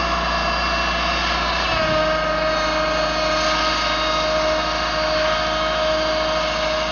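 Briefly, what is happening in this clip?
Land Tamer amphibious vehicle's engine running steadily as it moves across the water, a drone made of several steady tones.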